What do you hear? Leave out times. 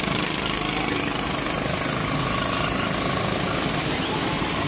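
Several 270cc go-kart engines running together as the karts lap the track, a steady, loud engine din with no break.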